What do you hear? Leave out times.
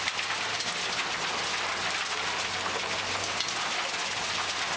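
Heavy diesel machinery running.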